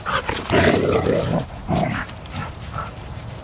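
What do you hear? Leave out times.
Dogs barking and yipping while they play-fight, in repeated clusters of short calls with brief lulls between them.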